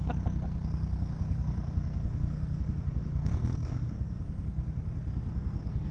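ATV engine running steadily at low revs, a constant rumble. There is a brief noisier rattle about three and a half seconds in.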